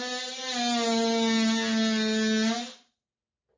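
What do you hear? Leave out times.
Hand-held power tool buzzing steadily as it cuts into door-frame trim, its pitch wavering slightly as the load changes.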